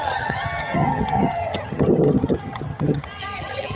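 Indistinct voices of several people talking at a distance, overlapping, with no clear words. About two seconds in there is a short cluster of low rumbling thumps, the loudest sound here.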